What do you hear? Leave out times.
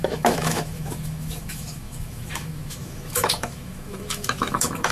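Disassembled plastic faucet parts being handled.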